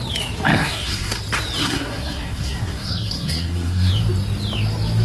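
Small birds chirping repeatedly in short, high, falling notes, with a brief louder call about a second in. A low steady hum grows louder from about four seconds in.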